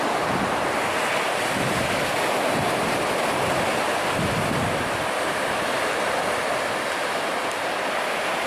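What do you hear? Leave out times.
Surf washing onto the beach in slow swells, with wind buffeting the microphone.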